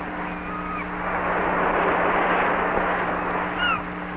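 Surf washing over rocks with gulls calling above it: a long held call at the start, another about half a second in, and several short falling calls near the end, over a steady low hum.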